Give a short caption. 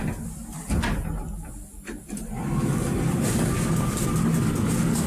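KONE EcoDisc machine-room-less traction elevator car running: a steady hum and rumble of the car and its drive.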